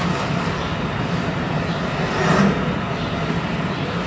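Steady low hum with a background hiss, swelling faintly about two and a half seconds in.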